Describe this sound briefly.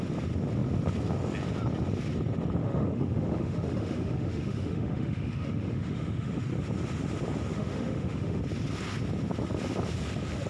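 Strong wind buffeting the microphone in a dense, steady low rumble, with choppy sea waves washing against a rock seawall beneath it.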